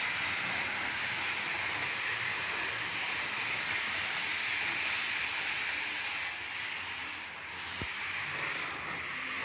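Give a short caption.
H0-scale model train running along the layout track: a steady whir of the small electric motor and the wheels on the rails, rising and falling slightly in loudness.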